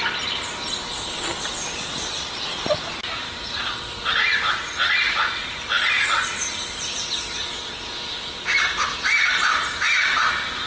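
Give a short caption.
Scaled chachalacas calling: harsh, raspy phrases of rapidly repeated notes in about five bouts with pauses between.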